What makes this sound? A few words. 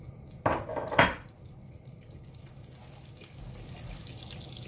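frying butter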